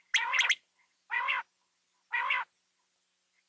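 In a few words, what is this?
quail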